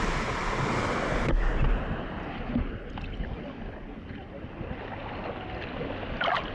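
Black Sea waves washing onto the beach. There is a sharp knock about one and a half seconds in and a short splashy burst near the end.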